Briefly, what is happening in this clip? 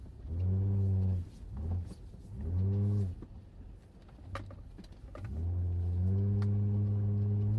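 Toyota Land Cruiser engine revving up and down in repeated swells, heard from inside the cab.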